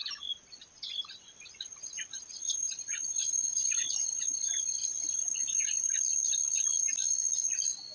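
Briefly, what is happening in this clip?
Riverside insects and small chirping calls.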